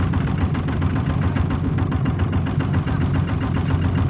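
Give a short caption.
A two-wheel walking tractor's single-cylinder diesel engine running steadily, with a rapid, even knock from its firing, while the tractor and its trailer are stuck in mud.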